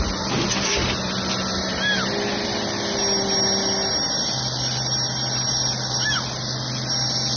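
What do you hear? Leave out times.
Marble quarry machinery: a steady hiss and rasp with scattered knocks and clicks.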